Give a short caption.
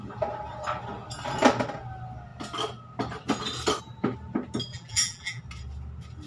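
Metal hand tools clinking and knocking against each other and the car's steel suspension parts, in irregular sharp clicks.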